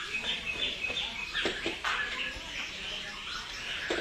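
Small songbirds chirping in quick, short repeated notes, with a few sharp clicks about halfway through.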